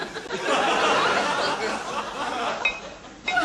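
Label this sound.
audience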